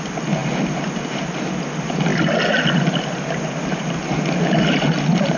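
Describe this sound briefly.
Underwater noise picked up by a camera in the sea.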